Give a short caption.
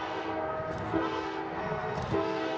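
Multi-tone air horn of an approaching CSX diesel freight locomotive.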